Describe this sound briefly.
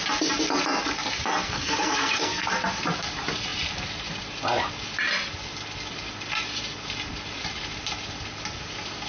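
Spatchcocked poussins sizzling as they sear on a hot hard-chrome steel plancha, with clicks and scrapes of metal tongs and spatula.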